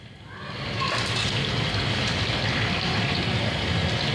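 Oil sizzling steadily around bread pakoras deep-frying in a karahi, with small pops and crackles; the sizzle starts about half a second in after a short silence.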